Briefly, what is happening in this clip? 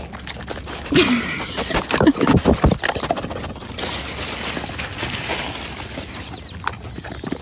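A Labrador puppy nosing right up against the phone.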